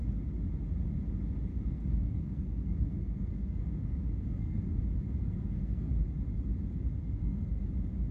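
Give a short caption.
Steady rumble inside the cabin of a Boeing 737-800 descending on approach, from its engines and the airflow over the fuselage, with a few faint clicks.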